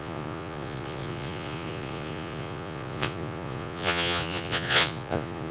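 Handling noise over a steady low hum: a sharp click, then about a second of rustling, then another click.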